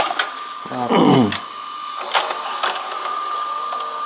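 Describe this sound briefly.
VHS deck of a Philips DVD/VCR combo, its cover off, taking in a cassette.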